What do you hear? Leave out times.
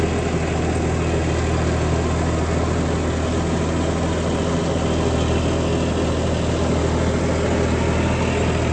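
John Deere 5305 tractor's three-cylinder diesel engine running steadily under load as it pulls a working rotavator.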